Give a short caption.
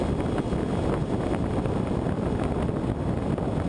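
Steady rushing noise of air over a camera mounted on a Bixler electric foam RC plane in flight, mixed with the drone of its electric motor and propeller.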